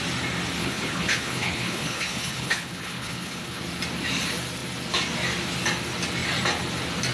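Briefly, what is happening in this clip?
A metal spatula scraping and clacking on a large flat griddle (tawa) as a big mound of pav bhaji is stirred and mashed, over a steady sizzle and low hum.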